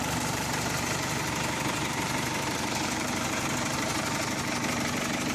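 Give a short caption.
New Holland backhoe loader's diesel engine idling steadily.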